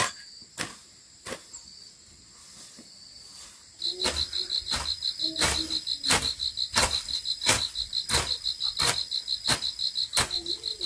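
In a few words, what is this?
hoe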